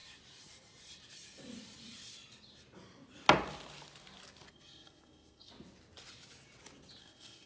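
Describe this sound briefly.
Wood being hand-sanded with sandpaper on a block, in quick back-and-forth strokes.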